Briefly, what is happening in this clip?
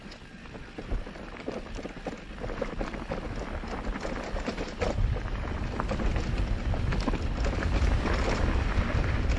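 Mountain bike riding down a dirt trail: tyres rolling over dirt and stones, the bike rattling with many quick clicks over the bumps, and wind rumbling on the microphone.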